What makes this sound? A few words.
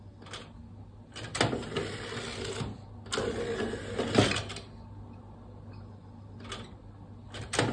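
CD player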